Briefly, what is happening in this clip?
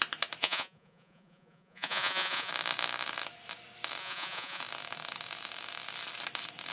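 Wire-feed welder arc welding a nut onto the steel frame.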